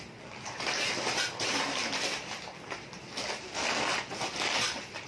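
Plastic snack packets and a bag rustling and crinkling as they are handled and pulled out by hand, in two spells.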